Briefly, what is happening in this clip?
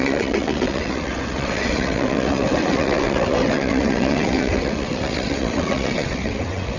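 Norfolk Southern freight train of tank cars rolling past close by.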